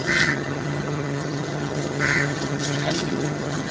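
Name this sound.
crow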